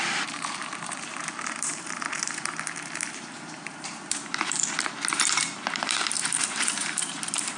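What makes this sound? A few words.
pouring water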